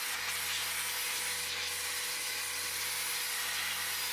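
A rechargeable battery-operated electric air blower running steadily at one constant pitch: a motor-driven fan whirring and a rush of air blowing across a keyboard tray. It sounds like a vacuum cleaner.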